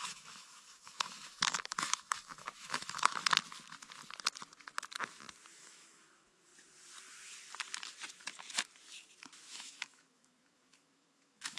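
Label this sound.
food pouch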